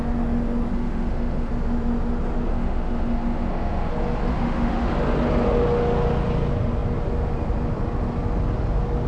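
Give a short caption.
Busy city-street traffic: double-decker buses and cars running close by in a continuous rumble.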